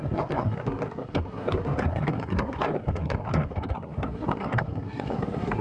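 Wind buffeting the microphone of a moving motorcycle, with the bike's engine running underneath.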